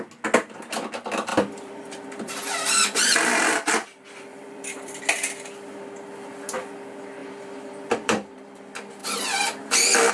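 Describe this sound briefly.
Hand fitting work on a wooden bed panel, with plastic caps being pressed over screw heads.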